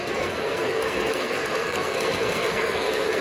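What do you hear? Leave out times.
O gauge model of Southern steam locomotive 4501 and its passenger cars running past on three-rail track.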